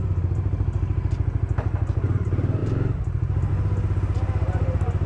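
Bajaj Dominar 400's single-cylinder engine running at low revs with an even, fast exhaust pulse, and a single sharp click about one and a half seconds in.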